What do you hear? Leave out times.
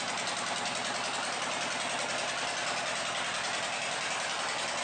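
Wooden boat's diesel engine running hard and steady under heavy load, pushing the boat against a strong current, over churning water.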